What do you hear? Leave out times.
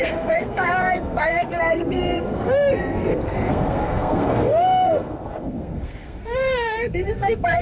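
Wind noise from the airflow of a paraglider in flight, a steady rush and rumble on the microphone.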